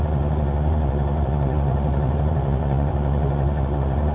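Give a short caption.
Caterpillar C9 ACERT diesel engine of an articulated Neoplan AN459 transit bus, heard on board, running with a steady low drone.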